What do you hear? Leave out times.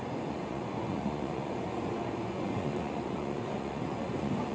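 Suburban electric train (elektrichka) heard from inside the carriage while running.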